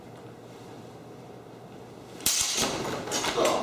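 About two and a half seconds in, a sudden heavy impact followed by quick knocks and about a second of clattering and scuffling: a fencer in padded protective gear crashing to the floor during a longsword exchange.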